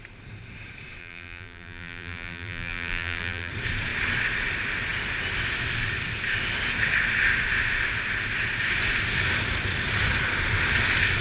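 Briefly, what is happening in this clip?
Skis sliding and carving on groomed, packed snow.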